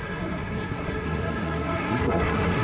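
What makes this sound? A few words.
vehicle horn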